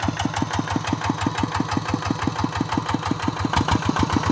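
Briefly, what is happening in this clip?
Single-cylinder diesel engine of a Kubota-powered hand tractor idling with an even, rapid chug.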